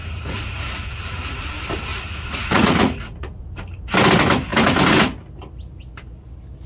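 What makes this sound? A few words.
cordless drill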